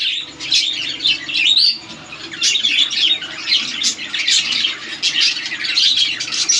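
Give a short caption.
A flock of caged lovebirds chattering: a dense, continuous chorus of high-pitched chirps and squawks, with a steady low hum underneath.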